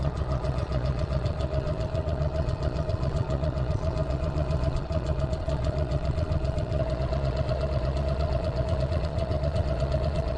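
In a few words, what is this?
boat motor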